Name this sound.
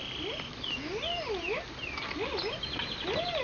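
bird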